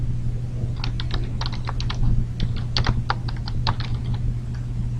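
Typing on a computer keyboard: a quick, irregular run of keystrokes starting about a second in and easing off near the end, over a steady low hum.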